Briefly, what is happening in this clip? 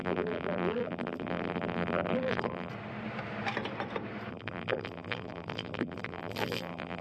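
Heavy tow truck's diesel engine running steadily.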